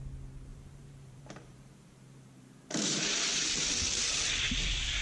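Hot Wheels die-cast cars rolling fast down an orange plastic drag-race track: a loud, steady rushing rattle that starts suddenly about three seconds in, after a near-quiet stretch with one small click.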